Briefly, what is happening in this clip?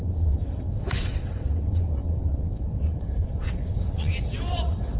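A golf iron striking a ball cleanly from dry dormant grass.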